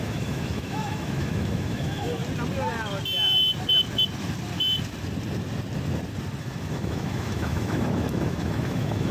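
Motorcycle and scooter engines running together at road speed, with people shouting and whooping over them. About three seconds in comes a burst of shrill high toots: one longer, then three short.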